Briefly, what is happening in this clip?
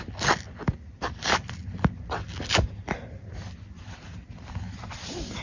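Cardboard box and paper wrapping being handled as a tablet is lifted out.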